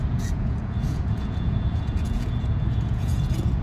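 Cardboard and polystyrene packing being handled, with a few brief rustles and scrapes in the first second, over a steady low rumble.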